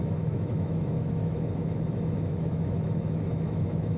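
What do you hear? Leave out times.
Steady cabin noise of a Jetstar Asia Airbus A320 on its descent: a low rumble of jet engines and airflow with faint steady hums on top, unchanged throughout.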